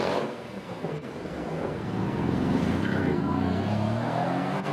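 Mercedes-AMG C-Class cars driving past one after the other: the first car's engine fades away in the first half second, then a second car's engine builds up and revs as it accelerates past, loudest about three to four seconds in.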